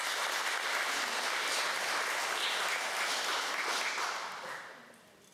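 Audience applauding, starting just after a speaker's closing "thank you" and dying away over the last second or two.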